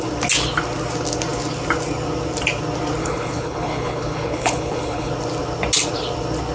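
Close-miked eating mouth sounds: faint wet chewing and lip smacks, with a few sharper smacks a second or two apart, the loudest near the end, over a faint steady low hum.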